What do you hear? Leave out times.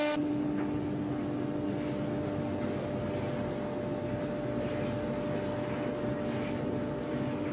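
CNC router spindle running at a steady high whine while its bit carves a wooden door panel, with a bright hiss of cutting.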